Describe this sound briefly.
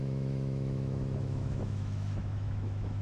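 A tuk-tuk's small engine running under way, heard from the passenger seat, with a steady buzzing note that changes pitch several times as it speeds up and eases off.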